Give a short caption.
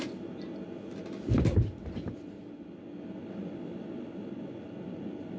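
A body dropping from a bed onto the carpeted floor close to the phone: a few light knocks and rustles.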